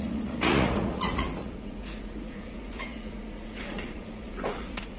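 A few sharp knocks and clicks as a window frame and its curtain are handled, the loudest about half a second in, over a low steady hum.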